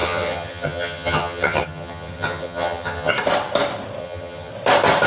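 Metal ladle stirring thick masala in a metal cooking pot, clinking and scraping against the pot, over light sizzling of the cooking masala. Near the end, a louder steady noise with a low hum suddenly cuts in.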